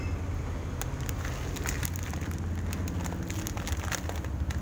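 Shop background: a steady low hum with many scattered small clicks and crackles.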